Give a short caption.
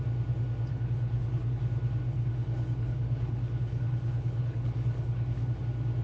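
Steady low hum in the room.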